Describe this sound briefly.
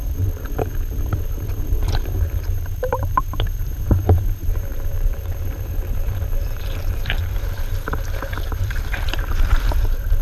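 Muffled low rumble of water moving around an underwater camera in shallow water, heard from inside its housing.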